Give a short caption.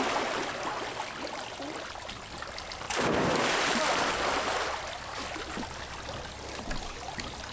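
Two jumps into an above-ground swimming pool.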